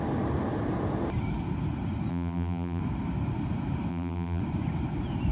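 Wind buffeting the microphone: a steady, fluttering low rumble. It abruptly turns deeper about a second in.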